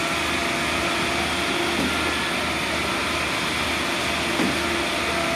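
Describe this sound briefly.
Heavy truck engines running steadily: a low, continuous drone with faint steady whines above it and a few small knocks.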